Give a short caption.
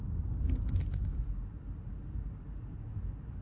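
A car driving along a road: a steady low rumble of road and engine noise, broken by several short knocks.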